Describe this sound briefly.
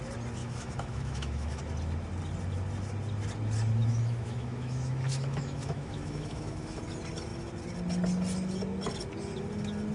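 Gloved hand rubbing a pad over a wooden cabinet's frame and panels, working finish into the wood with soft scrubbing strokes and small scratchy clicks.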